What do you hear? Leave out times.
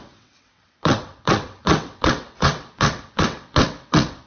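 Hammer striking a steel nail setter to drive a finishing nail's head below the surface of painted wood door trim.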